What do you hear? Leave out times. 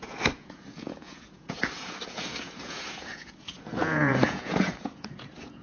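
Cardboard box flaps and foam packing peanuts rustling and crunching as hands dig through the box, with sharp clicks and knocks as a small product box is pulled out.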